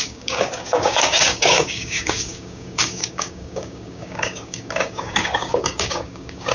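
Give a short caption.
A cardboard toy box being handled and opened, and plastic bags of building bricks crinkling and rustling as they are pulled out.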